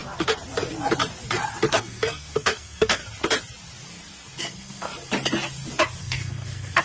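Metal spatula scraping and clanking against a large steel wok as food is stir-fried, in sharp irregular strokes about two a second with a short pause midway, over a frying sizzle.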